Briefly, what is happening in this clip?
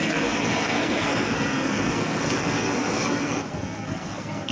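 Diesel engines of a tractor and other heavy machinery running steadily.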